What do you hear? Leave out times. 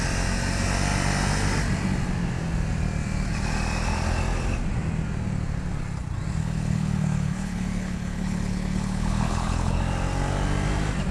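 Triumph Speed 400's single-cylinder engine running under way, its note rising and falling as the throttle opens and closes.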